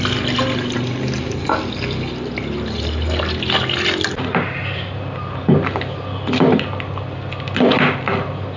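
Coconut milk pouring in a steady stream into a stainless-steel bowl. After that come several splashes and sloshes in the bowl, the loudest one near the end.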